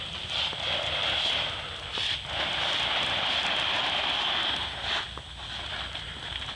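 Nylon tent fabric rustling as a dome tent is taken down, in uneven surges that are strongest in the middle, with a few light clicks.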